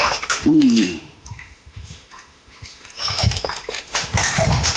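Water splashing and a hooked barracuda thrashing at the surface as it is grabbed by a gloved hand, with a burst of splashing and a short falling vocal sound about a second in.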